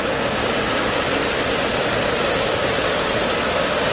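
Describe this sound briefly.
N-gauge model trains running on the layout's track: a steady whir of small motors and wheels on the rails.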